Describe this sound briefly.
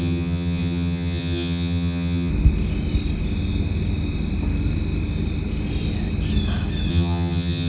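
Steady outdoor insect chorus of crickets and other insects trilling without a break.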